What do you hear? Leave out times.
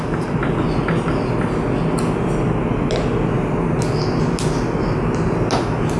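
A handful of small, sharp clicks and ticks as a screwdriver turns the screws on a small two-stroke carburetor's metal body, over a steady low hum.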